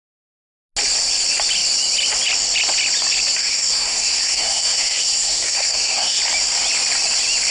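Silence for about a second, then forest ambience: a steady high-pitched insect drone with many small birds chirping over it.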